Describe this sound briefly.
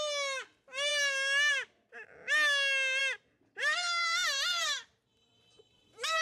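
Young goat kid bleating loudly, about seven high, wavering bleats in a row, while it is held down and castrated.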